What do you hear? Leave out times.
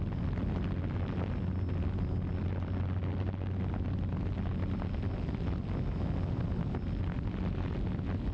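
DJI F450 quadcopter's motors and propellers hovering, a steady hum of several even tones.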